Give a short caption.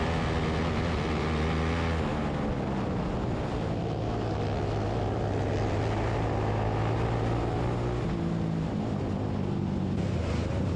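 Open 500 outlaw kart engine racing, its revs rising and falling in repeated sweeps, with a steady rough noise underneath.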